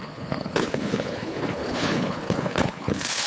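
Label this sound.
fireworks cake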